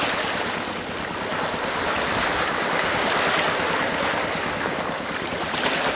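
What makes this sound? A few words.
sea waves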